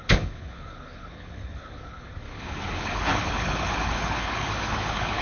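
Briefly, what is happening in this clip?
Heavy construction equipment at work.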